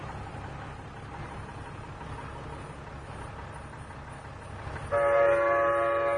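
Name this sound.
train horn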